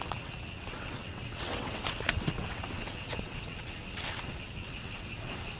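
Night insects trilling in a steady high-pitched chorus, with footsteps rustling through leafy undergrowth and a sharp snap about two seconds in.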